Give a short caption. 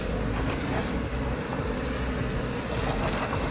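Land Rover Discovery 3 engine running steadily at low revs as the 4x4 crawls over a rocky off-road track.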